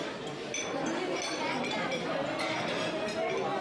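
A roomful of diners chatting over one another, with plates, cutlery and glasses clinking every second or so.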